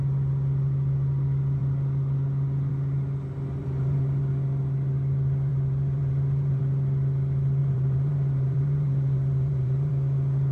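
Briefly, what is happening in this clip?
Robinson R44 helicopter heard from inside the cabin.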